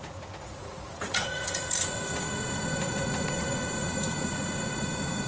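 A few sharp clicks as the ignition key is turned on, then the 1999 VW Passat's electric fuel pump running with a steady whine, pressurising the fuel line.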